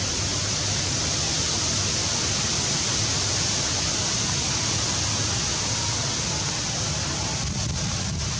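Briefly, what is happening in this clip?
Steady rushing wind noise on the microphone, even throughout with no distinct events.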